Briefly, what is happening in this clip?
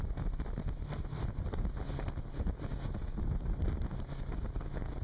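Wind buffeting the microphone on a moving motorboat, over the steady drone of its engine and the rush of water.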